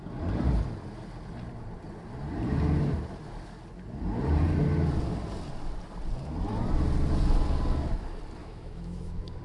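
Bass boat outboard motor put in reverse and throttled hard, revving up and falling back about four times, its propeller churning up the water.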